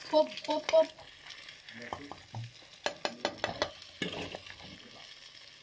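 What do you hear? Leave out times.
Eggs frying in hot oil in a frying pan, sizzling steadily.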